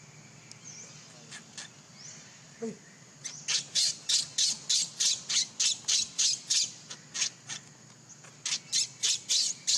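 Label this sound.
animal call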